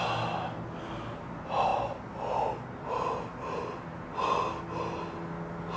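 A person taking forceful, audible gulps of air, an air-gulping breathing exercise. One loud gasp comes at the start, then a string of short, sharp breaths, loosely in pairs, each well under a second.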